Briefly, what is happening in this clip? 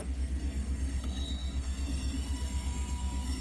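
Freight train of tank cars rolling past, the steel wheels rumbling steadily on the rails, with thin high-pitched squealing from the wheels on the rail.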